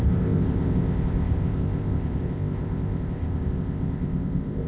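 Kia Stinger 3.3-litre twin-turbo V6 with Borla cat-back exhaust and Injen intakes, heard from inside the cabin while cruising at low revs: a steady low exhaust drone with road noise underneath, and a brief change in revs near the end.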